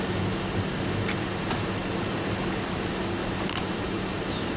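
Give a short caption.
Steady hiss and low hum of an old VHS camcorder recording outdoors.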